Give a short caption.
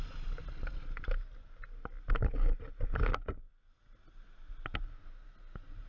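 A KTM Duke motorcycle riding fast, with a steady rush of wind and engine noise.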